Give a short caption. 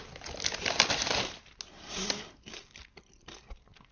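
Crisp, crackling crunch and rustle of a handful of potato chips.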